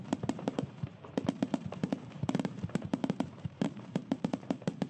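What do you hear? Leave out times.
Starmine fireworks barrage.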